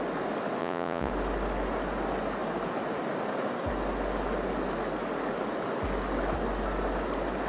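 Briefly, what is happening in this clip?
Shallow rocky river running over stones and small rapids: a steady rush of flowing water.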